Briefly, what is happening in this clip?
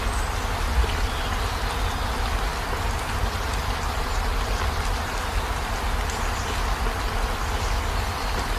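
Steady heavy rain falling, an even hiss with a low rumble underneath.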